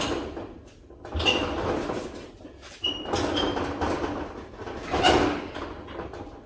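Bolt cutters clamped on a padlock on a steel roll-up door, strained against the shackle without cutting through: the corrugated door rattles and clatters, with a few short metallic clinks. The loudest clatter comes about five seconds in.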